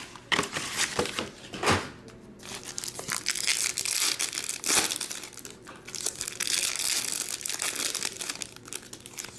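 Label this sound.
card pack wrapper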